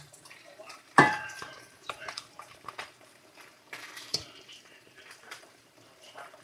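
Eggs being whisked in a stainless steel mixing bowl: a utensil clinking and scraping against the metal, with one loud ringing clank about half a second in and a duller knock partway through.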